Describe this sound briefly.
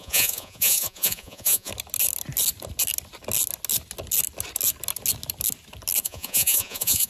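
Hand ratchet clicking in quick uneven spurts as it backs out a steering-wheel airbag mounting bolt through a socket extension.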